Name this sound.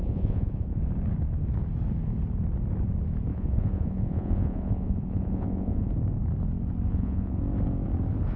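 dirt bike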